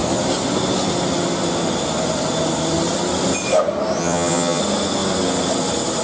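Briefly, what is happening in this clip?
Heavy diesel trucks and other traffic running slowly around a steep hairpin bend, a steady engine drone.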